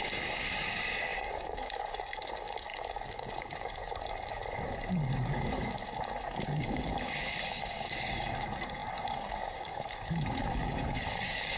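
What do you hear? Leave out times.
Scuba diver breathing through a regulator underwater.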